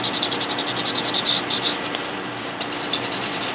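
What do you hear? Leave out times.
Felt-tip marker scribbling on sketchbook paper.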